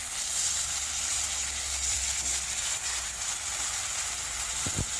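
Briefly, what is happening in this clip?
Small fish in a thick masala sizzling steadily in a wok while a metal spatula gently turns them.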